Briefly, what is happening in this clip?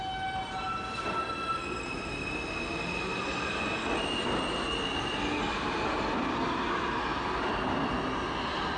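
New York City subway train pulling out of the station.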